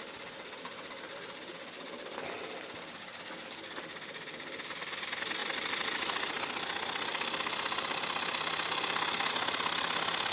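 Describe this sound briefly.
Muncaster model table steam engine speeding up as its steam valve is opened wide on high boiler pressure.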